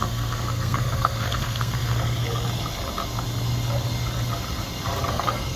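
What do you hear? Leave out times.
Apple cider poured from a glass bottle into a glass tumbler, a continuous splashing, gurgling pour as the glass fills and foams.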